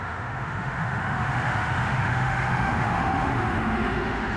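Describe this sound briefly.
Airbus A320 airliner's jet engines at takeoff power as it climbs away.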